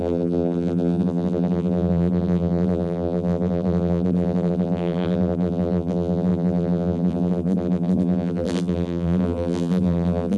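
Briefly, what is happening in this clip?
Several race car engines idling on the starting grid, their idle notes shifting now and then.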